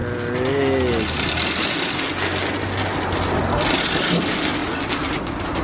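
Steel roll-up security shutter being raised over a storefront: continuous noise with a low hum through the first few seconds.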